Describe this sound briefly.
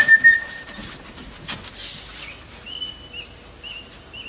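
A person whistling to call wild parrots.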